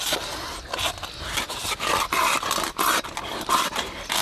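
A large, sharp knife cutting into a whole stingray, a run of rough scraping strokes as the blade works through the fish.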